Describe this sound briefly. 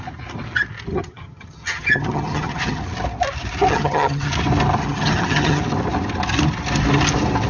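Amish buggy turning tightly behind a horse, the metal of a wheel rubbing and squealing against the small roller that keeps the buggy from overturning, the noise of a buggy that is not a cut-under.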